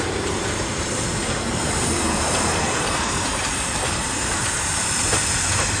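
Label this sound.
steam locomotive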